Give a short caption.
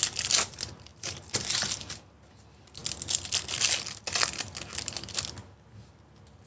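Foil wrappers of baseball card packs being torn open and crinkled by hand, in several bursts with short pauses between.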